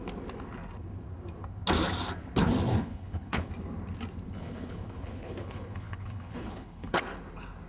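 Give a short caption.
Kick scooter riding on a skatepark: wheels rolling on asphalt.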